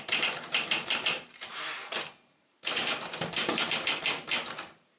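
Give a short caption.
1967 Facit TP2 manual typewriter being typed on: fast runs of sharp key strikes, broken by short pauses.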